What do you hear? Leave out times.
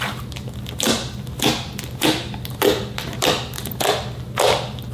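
Green ICEE slime made with instant snow being pressed and stretched by hand, its air pockets popping with sharp clicks.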